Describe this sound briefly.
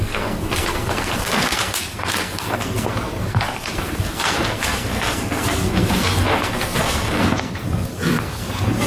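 Sheets of paper rustling and being handled, giving an irregular run of crinkles and small clicks.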